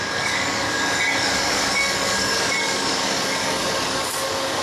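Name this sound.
train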